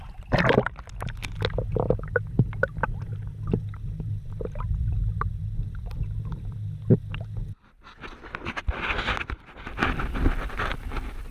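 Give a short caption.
Water washing against a small electric spearfishing float and wind buffeting the camera microphone as the float moves across the water: a steady deep rumble.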